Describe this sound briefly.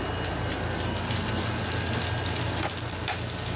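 Pork belly frying on a square grill pan over a gas burner: a steady sizzle.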